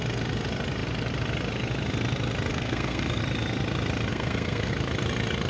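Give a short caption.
A general cargo ship's diesel engine running steadily, a low, even hum.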